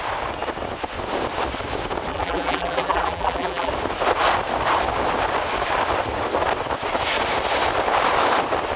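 Ocean surf breaking and rushing over a rocky lava shore around a sea blowhole, with wind rumbling on the microphone. The rush of water swells louder about halfway through and again near the end, as the blowhole sends up a spout of spray.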